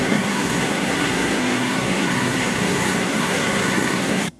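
Reciprocating saw (Sawzall) running steadily as its blade cuts through a rusted leaf-spring shackle bolt; it cuts off abruptly near the end.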